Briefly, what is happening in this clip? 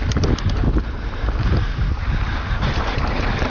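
Wind buffeting the microphone of a mountain bike at speed on a dirt trail, with the rumble of tyres and frequent knocks and rattles from the bike over rough ground.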